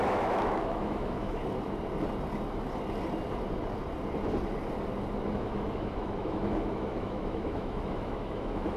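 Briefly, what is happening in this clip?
KA Taksaka passenger train running on the rails with a steady running noise.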